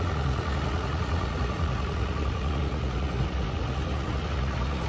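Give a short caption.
Case 580 Super E backhoe's 70 hp Cummins four-cylinder diesel idling steadily.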